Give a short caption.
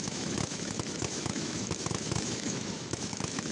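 Fireworks display.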